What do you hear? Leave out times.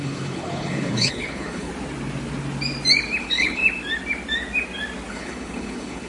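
Caged cockatiels chirping.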